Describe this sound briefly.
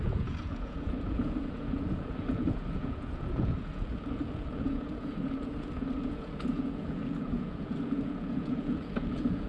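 Steady, gusty rush of wind on the microphone of a moving bicycle, with bicycle tyres rolling on smooth asphalt pavement.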